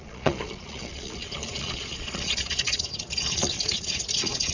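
Espro French press plunger being pressed down through brewed coffee: a click about half a second in, then a faint fizzing, bubbling hiss of coffee forced through the mesh filter, growing louder over the last few seconds.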